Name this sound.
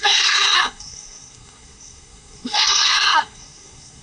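goat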